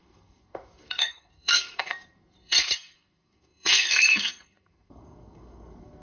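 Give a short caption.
A hammer striking a cast aluminum electric motor end bell on concrete.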